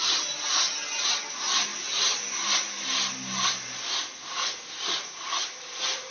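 Sand being sifted through a large hand-held mesh sieve shaken back and forth by two people. Each stroke gives a gritty swish of sand pouring through the mesh, with rubble rattling on the screen, about two strokes a second in a steady rhythm.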